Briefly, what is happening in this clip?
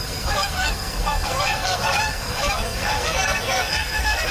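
A large flock of geese honking, many calls overlapping in a continuous chorus that grows gradually louder, over a low rumble and a faint steady high whine.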